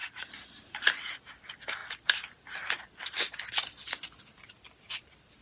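Packaging crinkling and clicking as it is handled and opened: a quick run of small sharp crackles that dies away about five seconds in.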